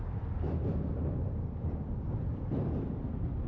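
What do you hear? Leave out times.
Road traffic noise heard from a bicycle: a steady low rumble, with passing vehicles swelling and fading a few times.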